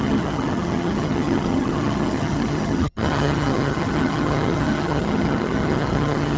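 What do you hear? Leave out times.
Police AgustaWestland helicopter running on the ground with its rotors turning: a steady turbine and rotor rumble, heard through glass.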